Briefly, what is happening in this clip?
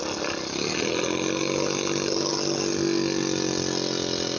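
Homemade miniature piston engine with a ball-bearing flywheel, running fast on compressed air from a pumped-up bottle: a buzzing note with a hiss of escaping air.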